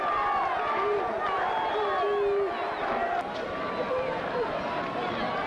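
Football stadium crowd cheering and shouting, many voices overlapping at a steady, loud level.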